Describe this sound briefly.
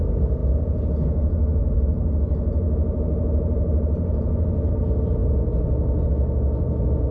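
ÖBB diesel railcar's engine and running gear drone steadily, heard from inside the driver's cab.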